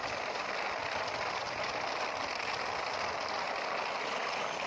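Plastic toy dump trucks towed in a line over rough concrete, their plastic wheels and bodies giving a steady rattle.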